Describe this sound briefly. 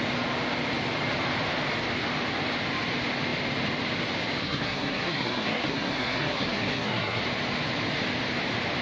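Wire electroplating production line running: a steady, unchanging machine noise with a faint low hum and a faint high whine.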